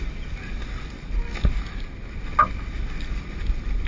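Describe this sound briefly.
Mountain bike riding down a dry dirt singletrack.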